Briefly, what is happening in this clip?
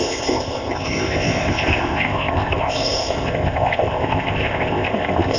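Scuba divers breathing through regulators underwater.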